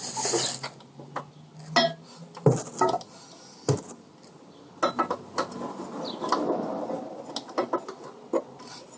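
Irregular metallic clinks and knocks of tools and parts being handled on a lawnmower, with a longer stretch of noise about six and a half seconds in.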